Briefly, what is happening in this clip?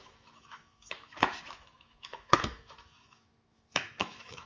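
A deck of oracle cards being shuffled by hand: bouts of rapid card clicks.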